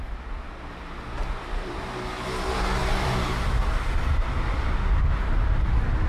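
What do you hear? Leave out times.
A car passes by.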